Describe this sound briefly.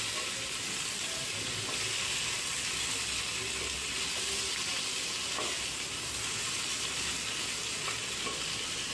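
Potato strips and freshly added ridge gourd cubes sizzling in oil in a black wok, stirred with a wooden spatula.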